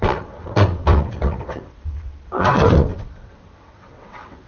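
Bricklayer's trowel knocking and scraping against brick and mortar while a brick is set into an arch: a few sharp knocks in the first couple of seconds, then a longer scrape about three seconds in.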